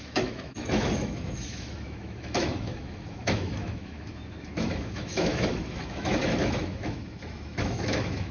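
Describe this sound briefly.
Recycling truck running while carts are emptied into it: a steady engine rumble under repeated clanks and knocks of plastic carts and metal.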